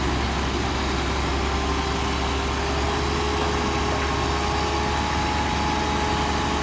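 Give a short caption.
Heavy diesel earthmoving machinery running steadily.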